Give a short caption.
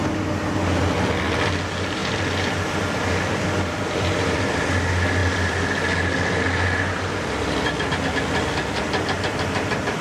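Cat 385B LME excavator's diesel engine running steadily under working load as it digs and swings.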